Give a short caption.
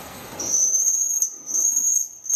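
Marmoset calling: a few quick high chirps.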